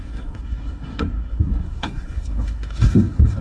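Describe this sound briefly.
Handling noise as a plastic-bodied macerator pump is worked by hand onto its metal mounting bracket: scattered light clicks and knocks.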